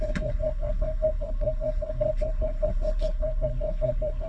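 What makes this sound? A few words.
warning chime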